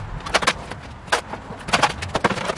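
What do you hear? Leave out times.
Scattered knocks and clatter of wooden boards and tools being handled while the cart is assembled.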